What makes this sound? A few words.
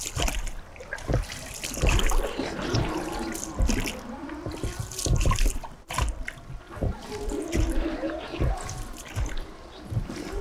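rowing oars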